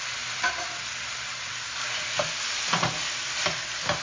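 Marinated chicken pieces and chopped vegetables sizzling in oil in a stainless steel pan, a steady hiss. A wooden spoon stirs them, knocking against the pan several times, mostly in the second half.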